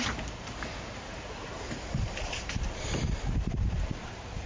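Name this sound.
wind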